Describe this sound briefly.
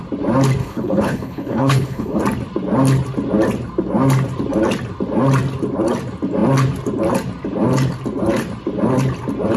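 Electrolux Turbo AquaJet LTA15 direct-drive top-loading washing machine agitating a full load of sheets and towels in water.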